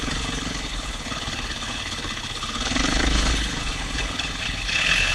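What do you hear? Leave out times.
Single-cylinder KTM 500 EXC dirt bike engine running at low trail speed, heard from the rider's helmet, with the other rider's motorcycle ahead.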